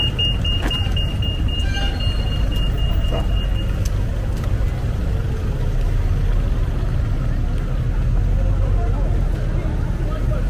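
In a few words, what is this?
crossing signal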